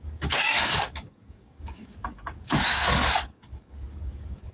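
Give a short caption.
Cordless drill-driver motor spinning in three quick blips.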